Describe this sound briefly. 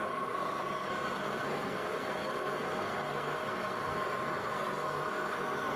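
Engine lathe running steadily with a constant whine while a parting blade cuts into the spinning workpiece, lubricated with brushed-on cutting oil, to part it off.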